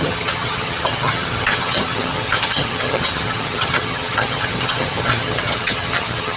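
Scattered small clicks and ticks, a dozen or so at irregular intervals, from a hand screwdriver turning screws into a power supply's mounting. A steady low hum runs underneath.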